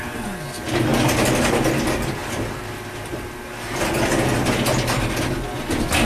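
Plywood sliding door rolling along its overhead steel track, with a knock as it shuts at the start. It rumbles open, then rolls back and shuts with a louder knock near the end.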